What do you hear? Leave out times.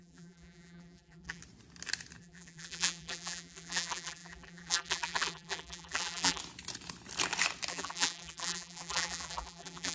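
Foil wrapper of a trading-card pack being torn open and crinkled by hand.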